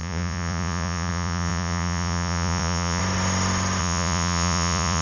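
Diesel engine of a Speed Swing rail loader running at a steady pitch as the machine backs up on the track.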